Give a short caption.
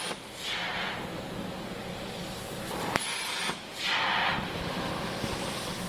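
CNC plasma cutting torch piercing holes in a steel sheet.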